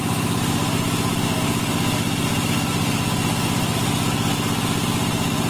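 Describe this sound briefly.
Large band sawmill running steadily as its band blade cuts lengthwise through a big log: a steady machine hum from the mill's drive under the hiss of the blade in the wood.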